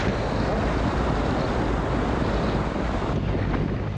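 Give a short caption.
600cc inline-four sport bike engine accelerating hard through the gears, its pitch climbing and dropping at the shifts.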